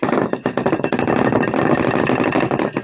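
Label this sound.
hamster wheel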